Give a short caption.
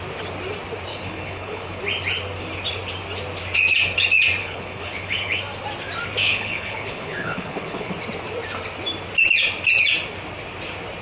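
Small birds chirping in repeated bursts of short high calls, some as quick gliding whistles, over a faint low hum.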